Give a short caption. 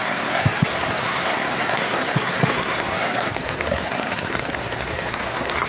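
Steady hiss of rain on an outdoor football pitch.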